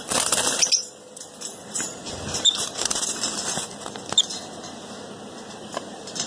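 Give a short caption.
Caged masked lovebirds flapping their wings in several bursts.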